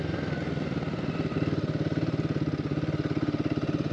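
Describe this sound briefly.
Royal Enfield Himalayan 450's single-cylinder engine running under way, its revs repeatedly rising and falling with the throttle.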